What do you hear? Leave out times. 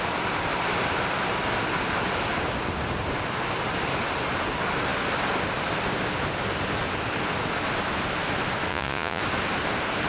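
Steady rushing wind on a camera mounted low on a motorcycle's highway bars at road speed, with the motorcycle's engine faintly underneath.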